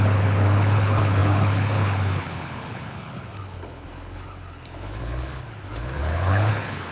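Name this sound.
skidder engine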